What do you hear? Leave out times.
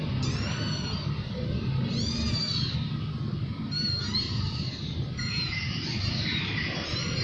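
Young kittens mewing.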